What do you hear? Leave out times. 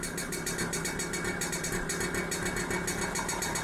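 TVS XL Super Heavy Duty moped's freshly rebuilt single-cylinder two-stroke engine idling with a steady, even beat. Its idle speed is being raised at the carburettor's RPM screw, the first step of carburettor tuning.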